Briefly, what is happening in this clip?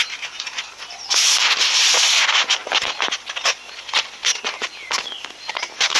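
Close rustling and crackling of a gauze dressing being handled right by the microphone.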